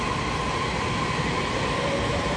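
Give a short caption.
Twelve-car EMU3000 electric multiple unit pulling out of the station and gathering speed: wheels rumbling on the rails, growing slowly louder, with the traction motors' whine rising steadily in pitch as it accelerates.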